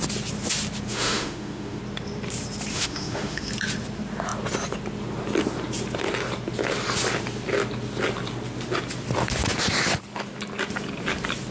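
Close handling sounds at a table: scattered soft clicks and crunchy rustles, with one louder knock about nine seconds in.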